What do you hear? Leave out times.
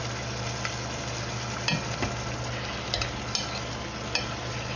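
Chicken pieces sizzling as they fry with garlic in oil in a nonstick pot, steady throughout, with short scraping ticks and taps as they are stirred and turned.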